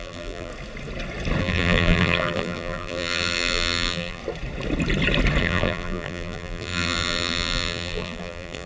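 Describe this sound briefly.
Scuba diver breathing through a regulator underwater: a hiss on each inhale.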